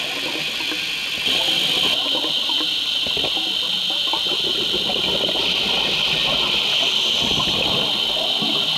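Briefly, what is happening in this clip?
Underwater ambience picked up by a submerged camera: a steady hiss with gurgling, bubbling water noise, its tone shifting abruptly a few times.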